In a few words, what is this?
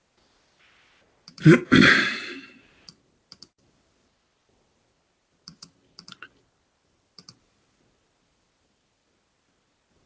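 computer clicks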